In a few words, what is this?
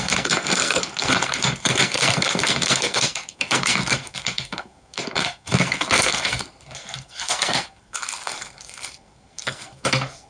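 handling noise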